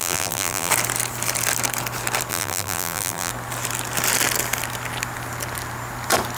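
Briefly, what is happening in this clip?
Plastic poly mailer bag crinkling and rustling as it is cut open with scissors and pulled apart by hand.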